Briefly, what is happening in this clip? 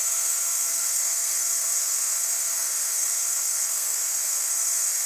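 X-Carve CNC router spindle running at speed with a steady high whine while its bit cuts into a wooden board.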